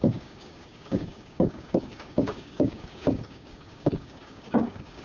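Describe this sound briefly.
Stylus tapping on a touchscreen during handwriting.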